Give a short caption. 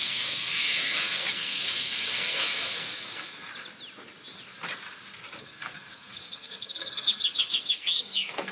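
Saxon IV K narrow-gauge steam locomotive 99 1568-7 moving slowly under steam. Long blasts of steam hiss from the open cylinder drain cocks alternate with runs of rapid rhythmic chuffs. There is a short whistle note late on.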